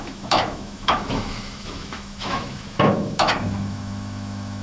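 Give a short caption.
A portable resistance spot welder's tong arms click and knock as they are clamped onto the panel.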